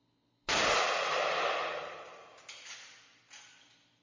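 A single rifle shot about half a second in, loud and echoing with a long decaying tail in a small indoor range. It is followed by a few sharp metallic clacks as the rifle's action is worked.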